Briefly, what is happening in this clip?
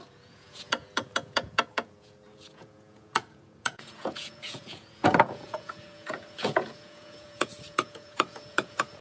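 Irregular knocks, taps and clicks on wood, a few much louder than the rest, over a steady pitched hum that runs for long stretches.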